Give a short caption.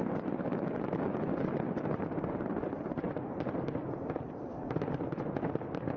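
Large fireworks display.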